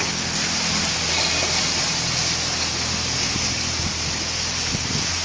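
Steady rush of wind and water past a sailing trimaran moving at about 10.6 knots, with a constant low hum underneath.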